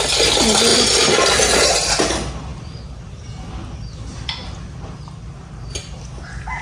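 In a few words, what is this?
rooster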